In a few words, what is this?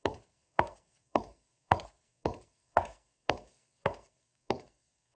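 knock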